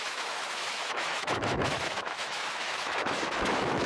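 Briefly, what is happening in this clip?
Skis sliding and scraping over the snow on a downhill run: a loud, steady hiss full of small crackles.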